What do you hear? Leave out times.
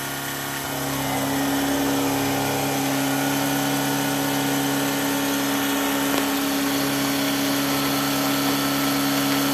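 Milling machine spindle running and an end mill cutting a metal soft-jaw blank at about 2100 rpm, a steady machining hum made of several even tones.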